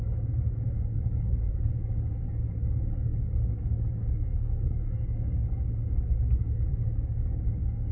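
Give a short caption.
A steady low mechanical rumble with a constant hum underneath.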